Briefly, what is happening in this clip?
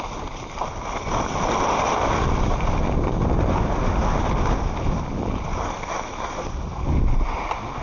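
Wind buffeting the camera microphone while skiing, with skis hissing and scraping over snow.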